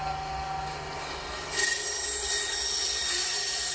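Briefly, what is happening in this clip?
Band saw running steadily.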